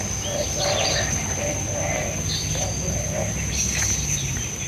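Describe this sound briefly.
A steady, high-pitched insect drone.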